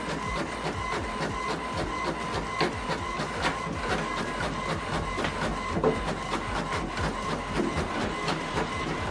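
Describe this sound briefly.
HP Envy 6020e inkjet printer printing a colour page.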